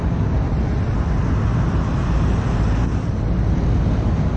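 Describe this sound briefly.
Steady city traffic noise with a low engine rumble running throughout.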